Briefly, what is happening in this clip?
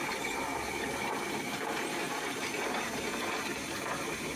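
Posch H0e model of a C50 narrow-gauge diesel locomotive running slowly along the track: a faint steady motor whine with scattered light clicks.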